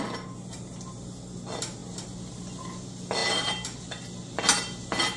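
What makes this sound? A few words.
cookware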